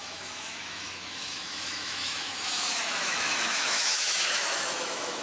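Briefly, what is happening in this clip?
Feibao Mirage radio-controlled turbine model jet flying past: a steady jet rush with a thin, high turbine whine. It swells and fades several times as the model makes its passes.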